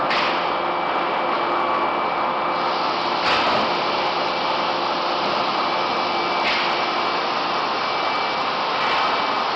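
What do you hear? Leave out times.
Anyang 80 kJ CNC hydraulic die forging hammer striking hot steel in its dies.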